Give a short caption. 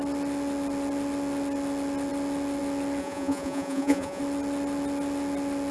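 A steady, faint hum holding one low pitch with a couple of higher overtones, with a few soft, faint ticks scattered through it.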